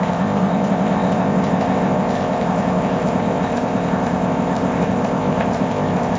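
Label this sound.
spin dryer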